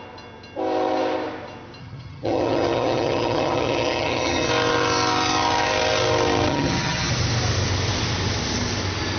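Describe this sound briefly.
Diesel freight locomotive's multi-note air horn sounding the grade-crossing signal, long, long, short, long, as the train approaches.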